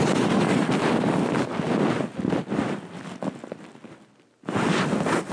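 Loud rustling and scuffing noise rubbing directly on the microphone, dying away about three and a half seconds in, then after a short gap another spell of rustling near the end.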